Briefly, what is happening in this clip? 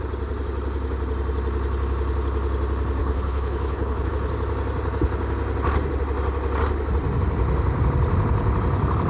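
John Deere farm tractor's engine running at idle, a steady low drone.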